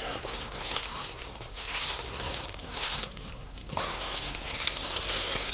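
Thin plastic poop bag, worn over a hand like a glove, crinkling and rustling almost continuously as the hand scoops dog poop off the ground, with a short lull a little past three seconds in.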